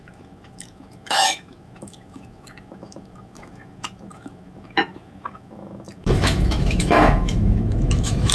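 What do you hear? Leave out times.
Eating sounds: chewing and a metal spoon clicking and scraping on a plate, heard as short scattered clicks and smacks.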